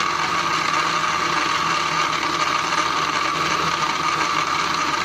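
Electric countertop blender motor running steadily, churning peach juice with ice in a glass jar.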